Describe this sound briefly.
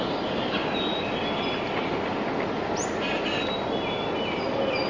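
Small songbirds calling and singing over a steady, even rushing background.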